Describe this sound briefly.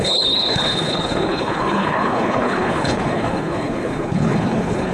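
Indistinct voices of players and spectators echoing in a gymnasium, with a few sharp bounces of the ecuavoley ball on the wooden court floor.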